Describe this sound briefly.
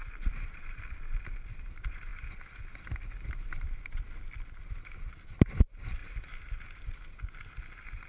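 Mountain bike riding fast down a dirt trail.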